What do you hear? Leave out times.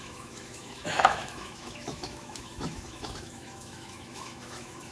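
Handling noises from a plastic miniature turned and held in the fingers close to the microphone: scattered small clicks and taps.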